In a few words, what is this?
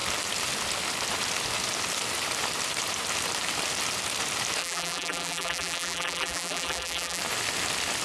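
rain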